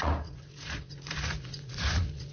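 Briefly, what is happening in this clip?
Steel cleaver chopping fresh fenugreek leaves finely on a wooden cutting board.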